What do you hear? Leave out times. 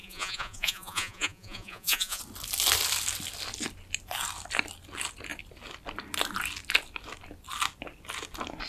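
Close-miked biting and chewing of a dark-chocolate-glazed cronut, the flaky layered pastry crunching and crackling under the teeth.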